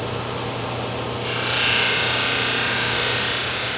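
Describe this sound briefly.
Drum sander running with a steady hum.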